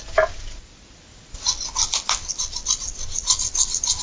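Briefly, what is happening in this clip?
A few light taps and knocks.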